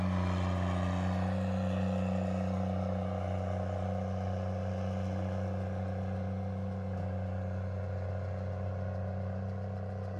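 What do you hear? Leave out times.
Case IH tractor pulling a round baler: a steady engine drone with a deep hum, slowly growing fainter as it draws away.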